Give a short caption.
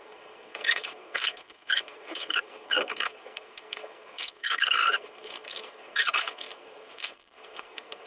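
Small child's craft scissors snipping through a plastic zip: repeated short crunching cuts in several clusters with pauses between, the blades working hard to get through the zip.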